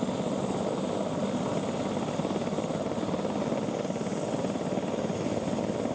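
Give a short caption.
Eurocopter EC145 twin-turbine helicopter running on the pad with its main rotor turning: a steady rotor beat under a high turbine whine.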